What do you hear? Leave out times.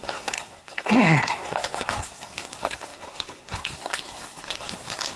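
Clear plastic packaging crinkling and rustling as a cross-stitch kit's chart and contents are slid out of their bag, with many small crackles.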